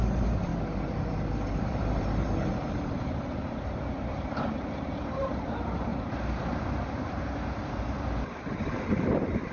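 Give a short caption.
Diesel engine of a Demag/Terex AC220-5 all-terrain crane running under load in first gear as the crane climbs slowly onto a lowbed trailer.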